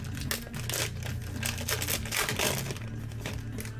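Foil trading-card pack wrapper being crinkled and torn open by hand: a run of sharp crackles for about three seconds, then fewer.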